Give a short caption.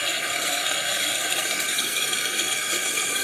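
Mr. Coffee One-Touch CoffeeHouse espresso machine running steadily, its 19-bar pump pushing hot water and steam out through the milk frother spout into a pitcher, with a steady hiss. This is the priming run done before first use.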